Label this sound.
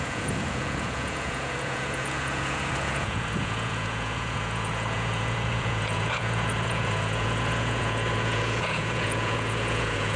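snowplow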